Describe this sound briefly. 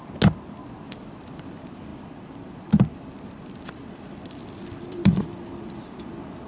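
Metal blade chopping through bars of glittery soap.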